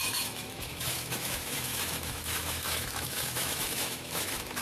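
A metal clink right at the start, typical of a ladle knocking against an aluminium soup pot, then a pot of soup boiling, with dense small crackles and clicks.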